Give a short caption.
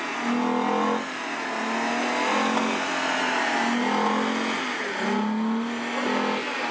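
Volkswagen VR6 engine revved hard in a burnout.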